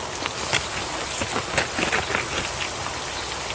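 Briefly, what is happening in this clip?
Breaded cutlet deep-frying in a pot of hot oil: a steady sizzle full of small crackles and pops.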